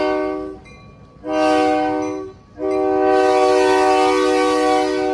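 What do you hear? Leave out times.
A diesel locomotive approaches and passes close by, its engine running loud and steady.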